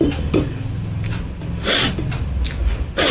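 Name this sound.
sniffing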